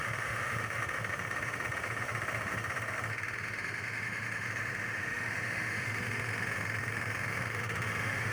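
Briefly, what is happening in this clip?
Diesel dump truck engine running while the raised tipper body is lowered, with a steady high whine.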